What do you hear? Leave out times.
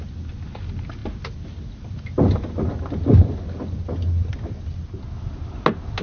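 Frozen lake ice in spring thaw cracking and popping: a scatter of sharp cracks.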